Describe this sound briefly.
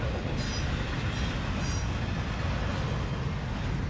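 Norfolk Southern double-stack intermodal freight train rolling past: a steady low rumble of wheels on rail.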